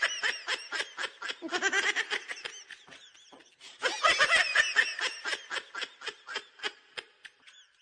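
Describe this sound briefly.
Bouts of high-pitched human laughter, pulsing quickly with short breaks between bouts.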